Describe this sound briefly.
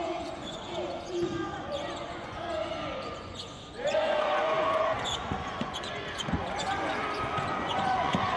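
Live basketball game sound in an arena: the ball bouncing on the hardwood court amid a murmur of voices and crowd noise, with sudden changes in level where clips are cut together.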